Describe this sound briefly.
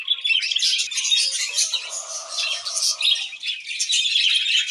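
A colony of budgerigars chattering and warbling together, a dense stream of quick chirps.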